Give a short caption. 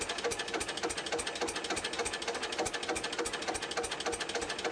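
Deutz F1L514/51's single-cylinder air-cooled diesel engine running steadily at idle, warming up after a cold start at −5 °C, with an even rapid beat of firing strokes.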